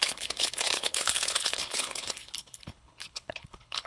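Thin clear plastic packaging crinkling and crackling as it is handled around a pair of small thread snips. It is dense for about the first two and a half seconds, then thins to a few faint crackles and a sharp click near the end.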